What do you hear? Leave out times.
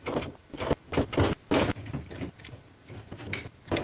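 Irregular clicks, taps and light clattering of a bow and gear handled on a workbench while a strap is fitted onto the bow.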